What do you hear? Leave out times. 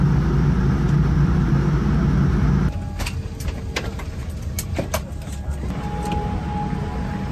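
Steady low cabin rumble of a Boeing 787 airliner.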